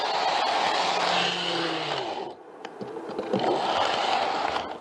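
N-gauge model train running along the track, its motor and wheels whirring close to a camera riding on the train. A falling whine comes about two seconds in, then the running noise drops away briefly and picks up again.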